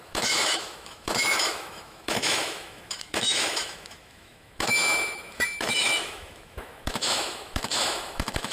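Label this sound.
gunshots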